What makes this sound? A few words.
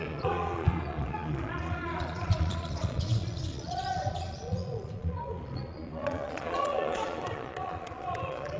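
basketball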